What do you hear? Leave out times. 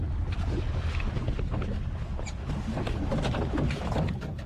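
Wind rumbling on the microphone and the boat running, with short clicks and rattles from a spinning reel being cranked to bring in a hooked fish.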